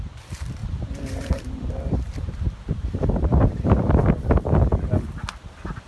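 Wind buffeting the phone's microphone, a deep rumble with rustling that gusts louder in the second half.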